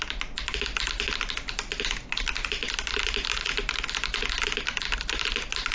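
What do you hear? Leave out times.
Fast, continuous typing on a mechanical keyboard fitted with Akko CS Ocean Blue tactile switches and GMK 8008 ABS keycaps.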